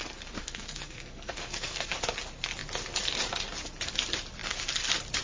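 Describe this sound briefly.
Tape-wrapped cardboard knee pad being forced into a snug fabric sleeve: irregular crinkling and rustling with sharp crackles.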